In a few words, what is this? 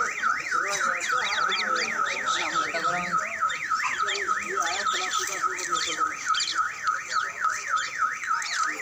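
chirping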